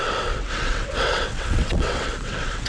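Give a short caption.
Skis crunching and edging on crusted snow during slow sidestepping.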